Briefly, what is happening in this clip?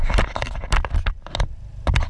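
Handling noise from an action camera being gripped, turned and fixed to its mount on the hood of a Polaris Slingshot: irregular scraping, rubbing and knocks right at the microphone, over a low steady rumble.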